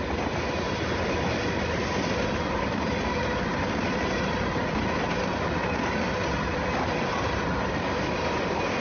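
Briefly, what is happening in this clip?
Freight train cars rolling past close by: covered hoppers, tank cars and gondolas, wheels clicking over rail joints with a steady ringing tone under the rumble.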